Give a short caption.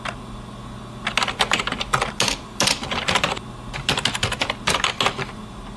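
Typing on a computer keyboard.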